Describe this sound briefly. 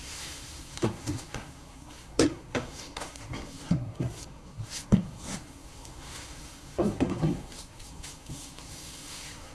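Small clicks, knocks and rubbing of objects being handled at a wooden desk, coming in scattered clusters.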